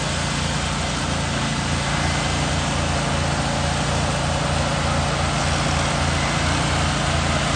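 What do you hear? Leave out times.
An engine running steadily at a constant idle, a low even hum with no change in speed.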